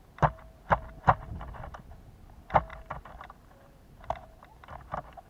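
Pileated woodpecker pecking at suet held in a wire cage feeder: about seven sharp knocks at irregular intervals, several followed by a short ringing note.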